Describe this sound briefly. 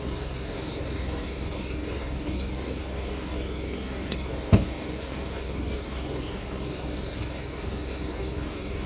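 Vehicle engine idling steadily, heard from inside the cab, with a few sharp knocks scattered through.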